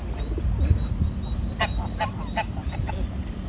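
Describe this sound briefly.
Water birds on a lake calling.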